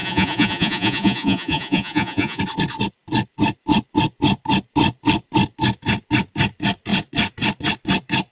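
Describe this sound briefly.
A sharpening stone rubbed rapidly back and forth along a scissor blade on a guided sharpening system.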